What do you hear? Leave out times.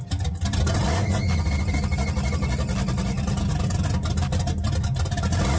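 Freshly installed Blueprint 383 stroker small-block Chevy V8 running on its first fire, just after catching.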